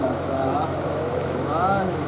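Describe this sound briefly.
Scattered voices of a congregation over a steady low electrical hum from the public-address system.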